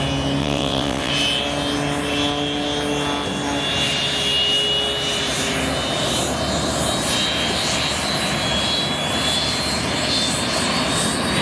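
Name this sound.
jet engine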